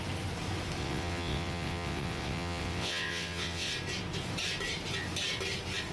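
Steel ladle scraping and clanking against a large iron wok as eggs and vegetables are stir-fried. The strokes come quickly, about three a second, from about three seconds in, over a steady low rumble.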